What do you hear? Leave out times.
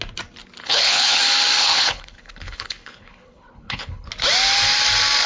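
Cordless drill-driver backing out the fuel-tank screws from an R/C buggy's aluminium chassis plate.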